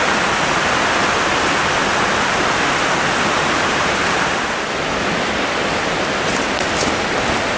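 Mountain stream rushing steadily over rocks. A single sharp click sounds near the end.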